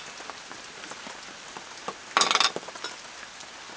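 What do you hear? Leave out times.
Ramyeon broth boiling in a round griddle pan over a camp burner, a steady bubbling hiss under steady rain, with a few sharp clinks of utensils against the pan.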